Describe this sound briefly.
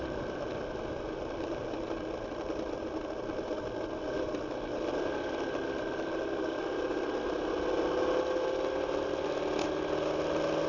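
Motorcycle engine running under way.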